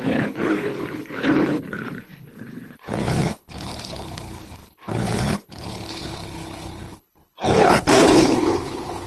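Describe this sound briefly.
Big cats (lions and tigers) roaring and growling.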